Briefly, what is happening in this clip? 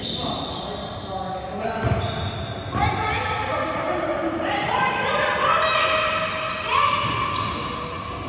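Basketball bouncing repeatedly on a hardwood court during play, with short high sneaker squeaks and players calling out, in a large gym.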